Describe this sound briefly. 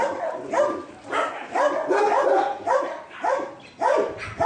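Dogs barking over and over, in quick overlapping runs with a few short lulls.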